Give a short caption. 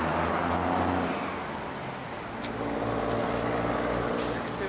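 A road vehicle's engine running in street traffic.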